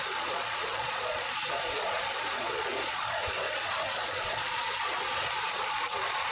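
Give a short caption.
Fafda strips deep-frying in hot oil in a steel kadai: a steady sizzle, with a few light clicks of the wire skimmer as they are turned in the pan.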